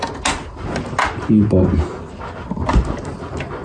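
Sharp plastic clicks from a white home internet modem and its cables being handled: three clicks spread over a few seconds.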